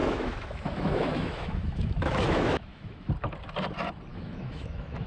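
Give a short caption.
Water splashing around a canoe under way, with paddle strokes and wind on the microphone.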